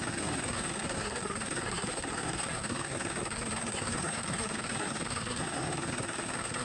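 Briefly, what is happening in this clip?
Helicopter in flight heard from inside the cabin: steady engine and rotor noise with a constant high whine.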